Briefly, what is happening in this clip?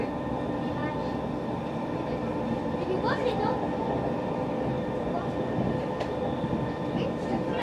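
Inside an RER A MI84 electric multiple unit running at speed: steady rolling and running noise with a steady mid-pitched whine and scattered clicks from the wheels and rails.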